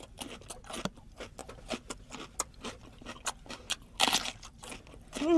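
Close-miked mouth sounds of chewing, with many small wet clicks, and a crunchy bite into a raw cucumber about three and a half seconds in. A short hummed voice sound follows near the end.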